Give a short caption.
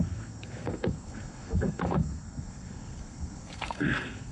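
A large chain pickerel thrashing in a landing net at the side of a kayak: a series of short, sharp splashes and knocks.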